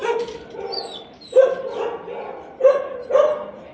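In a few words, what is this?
dog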